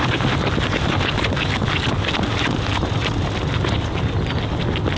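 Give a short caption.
Running footsteps of several people on a sandy dirt trail, a quick irregular patter of footfalls that grows fainter as the runners move off up the hill.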